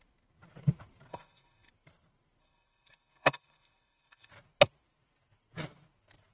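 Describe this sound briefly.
Scattered light clicks and taps of a pry tool working under a laptop's plastic screen bezel, cutting through the double-sided adhesive tape that holds it.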